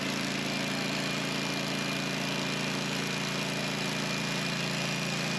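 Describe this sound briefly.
Engine of a portable band sawmill running steadily.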